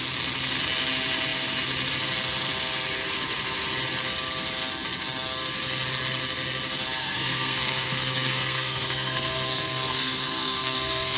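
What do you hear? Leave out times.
200 W Gaussian-beam cleaning laser ablating paint and rust from a steel part: a steady hiss, high in pitch, over a hum of several steady tones that fade in and out.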